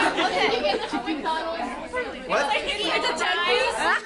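A small group of people talking over one another: overlapping chatter with no single clear voice.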